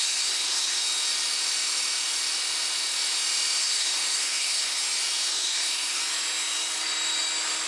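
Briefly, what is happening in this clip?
Evolution Rage 5-S table saw running steadily with a high whine while its 10-inch blade cuts a Perspex acrylic sheet.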